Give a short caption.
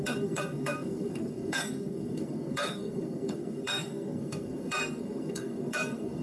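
Hand hammer striking red-hot 3/8-inch steel rebar on a steel block anvil, drawing out a point.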